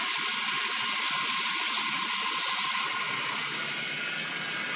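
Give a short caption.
Large horizontal band sawmill running as it cuts through a log: a steady hiss with thin, high whining tones from the blade.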